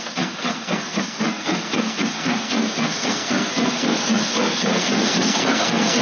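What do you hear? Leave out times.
Steam locomotive chuffing as it approaches and passes close by.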